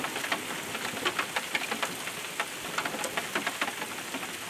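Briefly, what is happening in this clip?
Rain pattering steadily on a surface, a dense run of fine drop hits.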